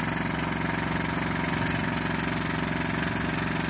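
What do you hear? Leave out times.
Diesel engine of heavy pipeline-construction machinery running steadily at a constant speed.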